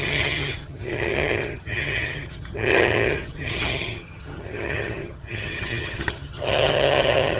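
A person breathing hard, one noisy breath roughly every second, with a longer breath near the end, over a low steady rumble.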